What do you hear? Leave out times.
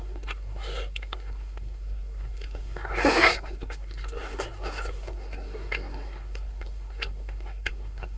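Close-miked eating of bone-in chicken by hand: wet chewing, lip smacking and many short mouth clicks.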